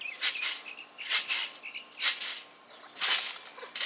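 Trampoline bouncing in a steady rhythm, about one bounce a second, each bounce a short swish. Birds chirp faintly between the bounces.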